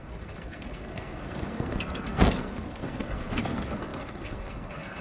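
Clicks and rattling of metal parts as a bike trailer is handled, with one sharp knock about two and a half seconds in.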